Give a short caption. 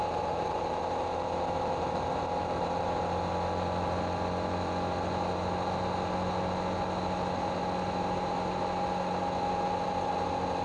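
Motorcycle engine running steadily at cruising speed, its note shifting only slightly, over a constant rush of road and wind noise.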